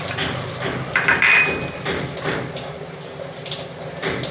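A small spoon clinking and tapping against a glass bowl and a steel pot as food-colour powder goes into gram-flour batter. The loudest is a clink with a short ring about one and a half seconds in, followed by fainter taps and soft scraping as the colour is stirred into the batter.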